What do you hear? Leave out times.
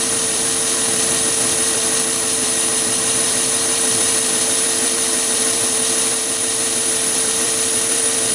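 Mini lathe running at about 615 rpm, its motor and drive giving a steady whine of unchanging pitch, while a 4 mm four-flute end mill in the chuck mills a slot in a workpiece fed into it on the carriage.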